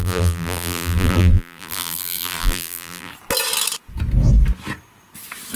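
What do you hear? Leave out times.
A run of kitchen handling sounds.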